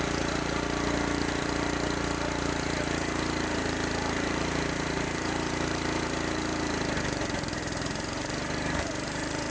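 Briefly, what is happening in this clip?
Small carbureted generator engine, fitted with a Thunderstorm tube, running steadily.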